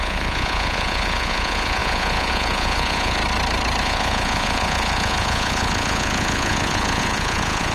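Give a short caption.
1963 Massey Ferguson 65's 3.3-litre four-cylinder diesel engine running steadily.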